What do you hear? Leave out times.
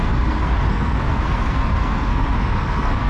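Steady outdoor city ambience of distant road traffic.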